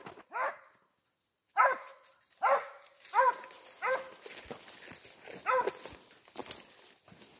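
Female hunting dog barking repeatedly, one bark about every half to three-quarters of a second, with a short silent break about a second in and fainter barks toward the end. She is baying on the trail of quarry that the hunter takes for an armadillo.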